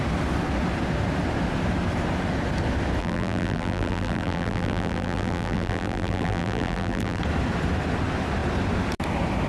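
Steady low rumbling background noise with no distinct events, broken by a brief dropout about nine seconds in.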